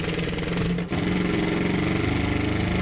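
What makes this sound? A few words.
impact driver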